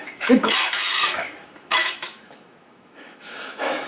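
Metal parts of a shelving rack, its tubular poles and wire shelf frames, rattling and scraping against each other as they are fitted together, with one sharp click about two seconds in.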